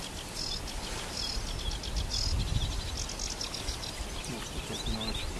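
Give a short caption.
Open-air meadow ambience: small birds chirping and calling again and again, with a low rumble of wind on the microphone that swells in gusts.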